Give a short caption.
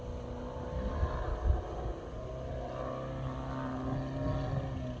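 3W-140B4 four-cylinder boxer two-stroke petrol engine of a large radio-controlled Carbon Cub model plane running in flight.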